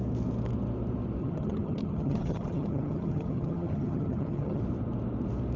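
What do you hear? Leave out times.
Steady engine hum and tyre and road noise from inside a moving car's cabin, cruising at an even speed.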